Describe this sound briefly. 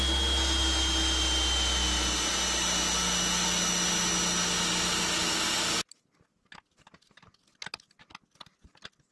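Cordless drill running steadily as its bit bores into an ash board, with a high whine that falls slightly in pitch.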